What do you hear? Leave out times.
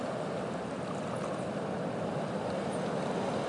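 A steady rushing noise, even and unbroken, with no distinct events in it.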